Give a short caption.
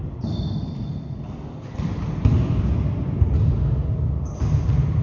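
Indoor volleyball being played: several sharp slaps of the ball being struck, echoing in the large hall, with a few brief high squeaks of shoes on the court floor.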